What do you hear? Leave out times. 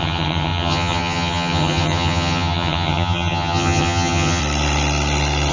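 Mahindra diesel tractor engine ticking over low.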